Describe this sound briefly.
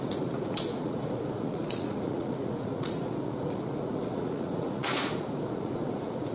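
Boiled shrimp being peeled by hand: scattered small clicks and crackles of the shell coming away.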